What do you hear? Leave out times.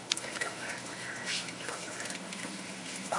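Hang-on-back aquarium filter running: water trickling and dripping from its outflow into the tank, with scattered small splashes over a steady low hum.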